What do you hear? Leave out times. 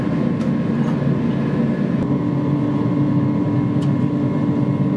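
Gas forge running: a steady, loud rushing drone of the burner with a constant hum under it and a few faint clicks.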